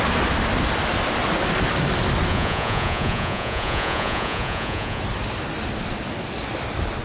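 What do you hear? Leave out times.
Wind blowing across the camera microphone: a steady rushing noise with irregular low rumbling gusts.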